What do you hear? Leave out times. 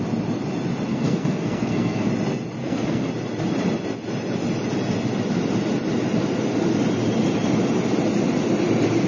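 Ex-JR 205 series electric commuter train running in along the platform with a steady rumble that builds as it comes alongside.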